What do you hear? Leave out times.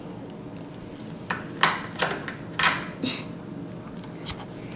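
Small plastic toys and a toy plate being handled and set down on a plastic toy kitchen: a string of light, irregular clicks and taps, over a faint steady hum.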